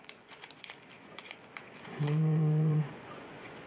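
Foil trading-card packs crinkling faintly as they are handled and shuffled in the hands, with a short, steady 'hmm' from a man's voice a little past halfway.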